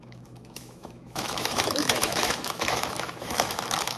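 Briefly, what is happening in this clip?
Paper rustling and crinkling as a gift is wrapped by hand. A few light clicks and rustles come first.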